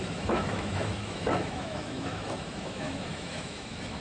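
Steam-hauled passenger carriages rolling slowly past over pointwork, wheels clacking sharply over rail joints twice about a second apart, over a steady rumble of the train on the track.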